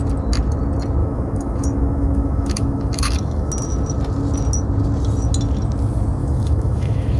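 Small metal parts clicking and clinking as the nut, chrome bezel and rubber collar are taken off the top of an electric car aerial and set down on paving: a scatter of sharp ticks over a steady low rumble.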